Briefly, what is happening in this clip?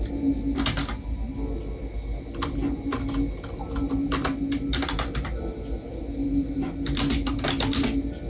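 Typing on a computer keyboard: quick key clicks in irregular bursts with short pauses between them.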